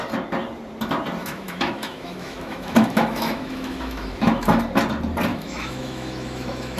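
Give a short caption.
Stick (arc) welding on a steel frame, the arc crackling and sputtering in irregular spurts.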